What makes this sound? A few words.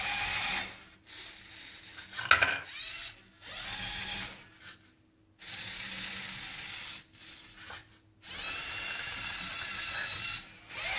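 robot motor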